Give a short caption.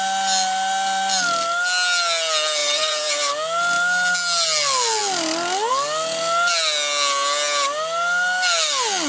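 Small grinder with a cutoff disc cutting into the sheet-steel floor of a minivan to lengthen a seat-bolt hole. The motor's high whine sags in pitch again and again as the disc bites into the metal and picks up between bites.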